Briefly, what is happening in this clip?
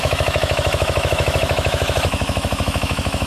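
Single-cylinder diesel engine of a walk-behind power tiller running steadily under working load in a flooded paddy, with an even, fast firing beat.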